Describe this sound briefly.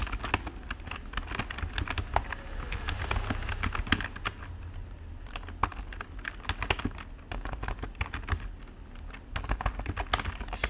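Typing on a computer keyboard: a quick, irregular stream of key clicks.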